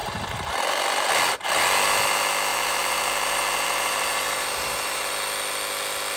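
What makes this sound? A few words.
reciprocating saw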